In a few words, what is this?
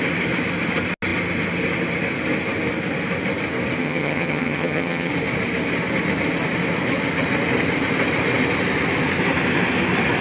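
combine harvester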